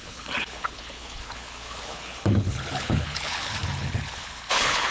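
Hollow knocks and bumps on a plastic boat hull as a pole is laid against it, the loudest about two and a half seconds in. A little later a sudden hissing rush starts and slowly fades.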